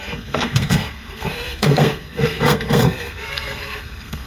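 Toy PPSh-41 submachine gun being handled: a few sharp knocks and clatter about a second in, then a louder bunch of clattering knocks a second later.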